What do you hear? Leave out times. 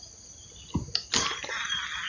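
Steady high-pitched insect buzzing from the plantation undergrowth.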